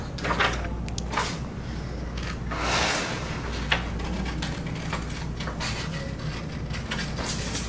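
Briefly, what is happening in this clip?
A pen and a sheet of paper being handled on a wooden tabletop.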